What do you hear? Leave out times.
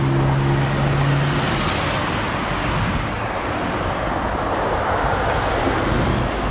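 City street traffic: cars and larger vehicles running and passing, over a steady road noise.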